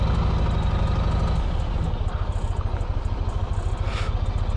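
Yamaha Stratoliner's V-twin engine running steadily with a low pulsing beat.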